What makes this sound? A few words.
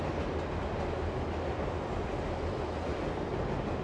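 train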